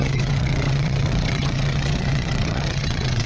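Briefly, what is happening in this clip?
ATV engine running steadily at low speed under load as it tows a dirt bike on a strap.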